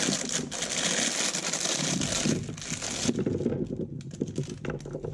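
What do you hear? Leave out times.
Clear plastic packaging bag crinkling and rustling as a through-hull wiring kit is unpacked by hand.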